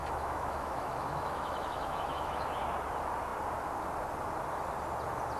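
Outdoor ambience: a steady background rush with faint bird calls, a run of short repeated chirps about one and a half seconds in and a few more near the end.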